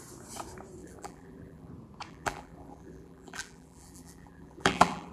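Handling clicks of a precision screwdriver set: the screwdriver handle is drawn out of its bit tray with a few scattered light clicks, then two louder knocks near the end as the tray is set down on the table.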